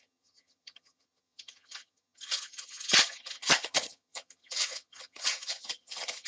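Foil trading-card pack wrapper being torn open and crinkled in a quick run of rustles starting about a second in, loudest just past the middle.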